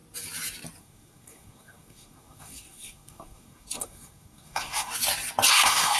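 Pages of a picture book being handled and turned: a brief paper rustle about half a second in, a few light clicks, then louder rustling and rubbing of paper over the last two seconds.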